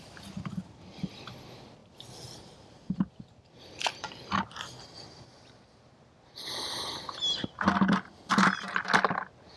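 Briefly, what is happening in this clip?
Breathing and clothing rustle on a clip-on lapel microphone, with several sharp knocks scattered through.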